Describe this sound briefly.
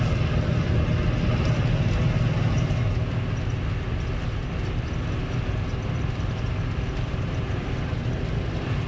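Bus diesel engine and road noise heard from inside the bus, running steadily under load. The engine note climbs slowly.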